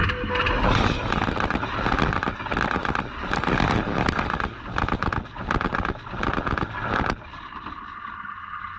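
A train running at speed directly over a camera lying between the rails: from about half a second in, a loud rumble with a rapid clatter of wheels on the track, cutting off abruptly near the end as the last car clears. A steady high-pitched hum is there before and after it.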